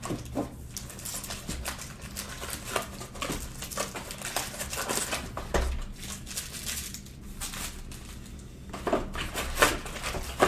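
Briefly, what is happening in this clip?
Clear plastic wrap and foil trading-card packs crinkling and tearing as they are unwrapped and handled, in irregular crackles of varying loudness.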